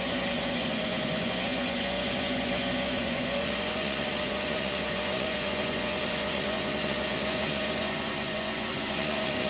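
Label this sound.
brush cutter engine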